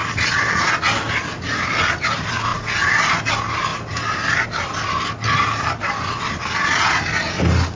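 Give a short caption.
Besan (gram-flour) batter being stirred in a cooking pot on a high gas flame.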